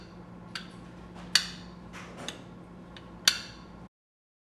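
Small hard parts of an assembled handheld object clicking and knocking together as a hand handles it, six sharp clacks in about three and a half seconds over a faint steady hum. The sound cuts off suddenly about four seconds in.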